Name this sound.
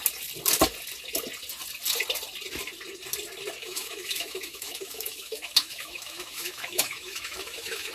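bamboo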